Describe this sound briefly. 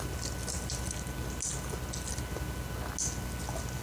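Close-miked eating sounds of a rice meal taken by hand: wet chewing, lip smacks and small crunches.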